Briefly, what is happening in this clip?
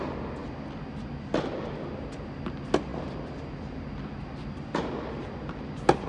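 Tennis rally on an indoor court.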